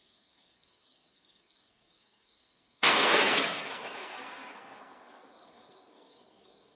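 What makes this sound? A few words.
rifle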